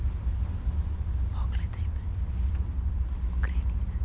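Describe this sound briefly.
Steady low rumble of a ship underway at sea, the loudest sound throughout.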